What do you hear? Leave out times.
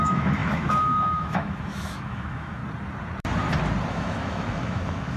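Caterpillar 324E tracked excavator's diesel engine running while the machine travels.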